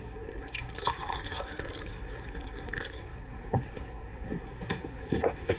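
A dark cold drink poured from a bottle into a glass, a short trickle and splash about half a second in; then a string of sharp clicks and knocks as the containers are handled, the loudest a little after the middle.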